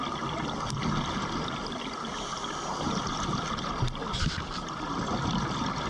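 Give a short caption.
Steady underwater rushing and bubbling from a diver's air bubbles and breathing gear, heard close at the submerged camera.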